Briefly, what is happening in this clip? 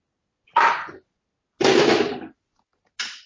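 A small bottle of liquid watercolor being opened and handled.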